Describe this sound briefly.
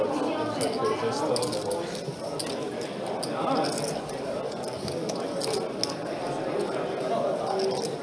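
Low chatter of voices around a poker table, with scattered sharp clicks of poker chips being handled and stacked.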